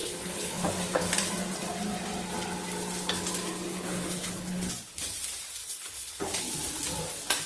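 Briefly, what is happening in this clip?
Food sizzling in oil in a nonstick frying pan on a gas burner, with a wooden spatula scraping and tapping against the pan as the pieces are turned, and a few louder clatters.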